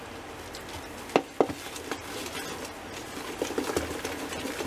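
Metal spoon stirring and beating a thick, coarse moong dal batter in a plastic bowl: two sharp knocks about one and a half seconds in, then quick, repeated stirring strokes.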